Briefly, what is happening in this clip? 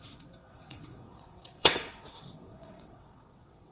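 Small metal clicks of a hex nut, washer and bolt handled in the fingers as the nut is threaded onto the bolt by hand.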